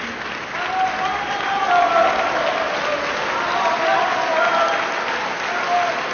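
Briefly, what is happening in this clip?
Theatre audience applauding steadily through a ballet curtain call.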